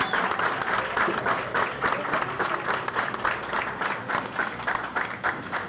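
Audience applauding: many hands clapping in a dense, fast patter.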